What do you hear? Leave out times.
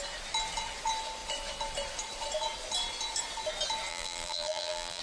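Goat bells tinkling steadily throughout a moving herd of goats, with goats bleating on and off.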